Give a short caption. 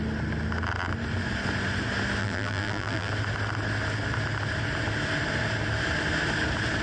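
Motorcycle engine running while riding through bends, heard from on the bike.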